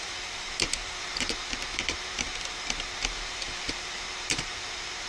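Computer keyboard keys clicking as a word is typed: about eight irregular, sharp keystrokes, some in quick pairs, over a faint hiss.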